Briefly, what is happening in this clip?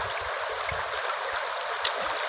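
Shallow rocky stream running steadily.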